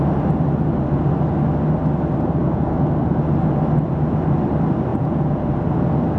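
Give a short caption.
Steady cabin noise inside a Boeing 737 airliner in flight: the jet engines and rushing airflow make an unbroken drone with a low, constant hum.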